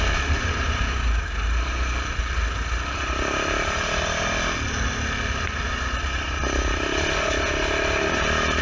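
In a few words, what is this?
motorcycle engine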